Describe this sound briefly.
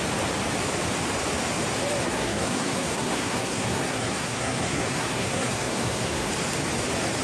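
Steady rushing of a fast-flowing muddy river, with rain falling on the water.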